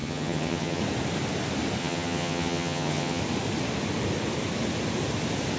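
River water rushing over rapids and a low weir, a steady, even roar of flowing water.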